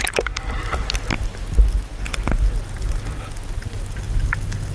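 Underwater sound picked up through a camera housing: a low steady rumble with scattered sharp clicks and knocks, several of them bunched together right at the start.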